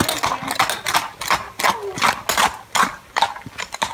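A horse's hooves clip-clopping on a tarmac road: a steady run of sharp hoofbeats, roughly three a second.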